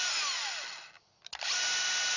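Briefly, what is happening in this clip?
DeWalt 20V Max cordless brushless band saw running unloaded with a steady high motor whine.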